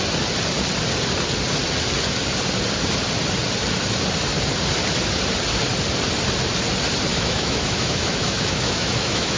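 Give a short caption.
Waterfall and river rapids rushing steadily, an even, unbroken wash of water noise.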